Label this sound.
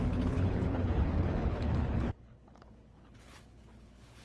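traffic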